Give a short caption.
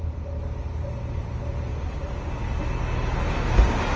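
KiHa 40-series diesel railcar approaching, its diesel engine giving a low rumble.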